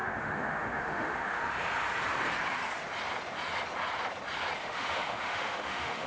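InterCity 125 high-speed train, a class 43 diesel power car and its coaches, passing close by at high speed. The rush grows brighter about one and a half seconds in as the coaches reach the crossing, then a rapid run of wheel beats follows as the bogies go by.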